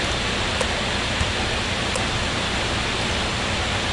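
Steady microphone hiss and room tone, with two faint clicks, one just under a second in and one a little after two seconds, from a computer mouse placing points.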